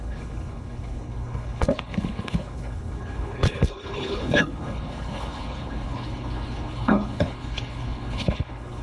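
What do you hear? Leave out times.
A tank-type toilet flushing.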